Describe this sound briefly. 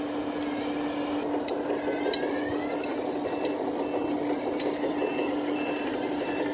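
Radio-controlled scale model Caterpillar bulldozer running, with a steady mechanical hum and track clatter.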